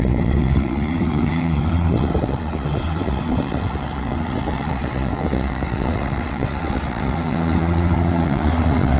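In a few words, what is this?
tractor engine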